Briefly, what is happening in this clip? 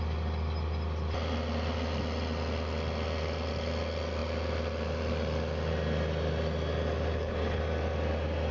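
New Holland T7040 tractor's six-cylinder diesel engine running steadily under load while pulling a seed drill, a constant low drone.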